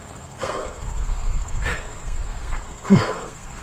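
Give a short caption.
Forceful breathing of a man doing lateral lunges with punches.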